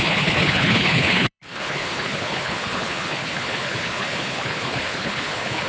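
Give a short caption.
Waterfall in full flow: a steady, loud rush of falling water.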